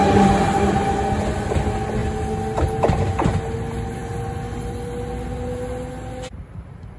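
NJ Transit electric train running past and away down the track: a steady rumble with a whining tone, and wheels clacking a few times over the rail joints about two and a half seconds in, fading as it goes. The sound cuts off abruptly near the end.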